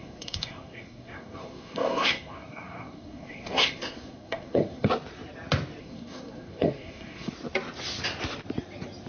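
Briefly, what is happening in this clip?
Small metal cookie scoop scraping dough out of a plastic mixing bowl, with a handful of sharp clicks and knocks from the scoop's squeeze-handle release and from metal tapping the bowl.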